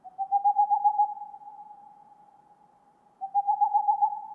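Owl hooting twice, about three seconds apart; each call is a wavering hoot that trails off slowly.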